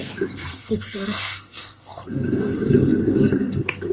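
Indistinct, muffled low voices with faint rustling from handling a wrapped book.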